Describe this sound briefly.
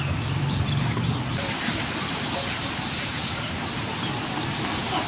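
Outdoor rural ambience: birds chirping over a steady hiss.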